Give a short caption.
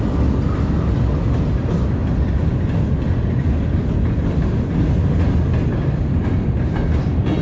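Norfolk Southern freight train passing close.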